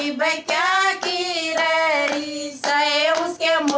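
A group of women singing a Hindu devotional bhajan, with hand claps keeping the beat at about two claps a second.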